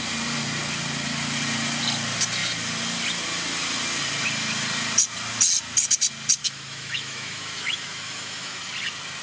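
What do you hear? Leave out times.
Budgerigars chirping and chattering over a steady high hiss.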